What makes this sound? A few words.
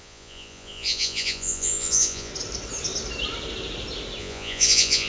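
bird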